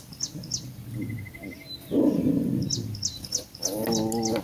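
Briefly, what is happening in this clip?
A cat and two dogs squaring off, with several drawn-out, wavering animal growls and yowls.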